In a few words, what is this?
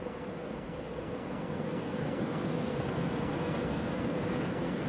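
freight train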